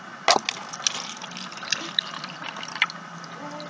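Water pouring from a plastic bottle into a cup: a faint trickle broken by about six sharp plastic clicks and knocks, the loudest about half a second in.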